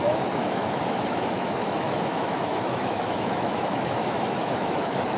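Steady rushing of a waterfall pouring into its plunge pool.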